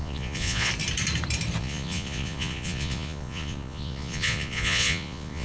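Metal clicks and rattles from a black steel folding bike cargo trailer being tilted up and handled: a few scattered clicks about half a second in, then a short clattering cluster near the end.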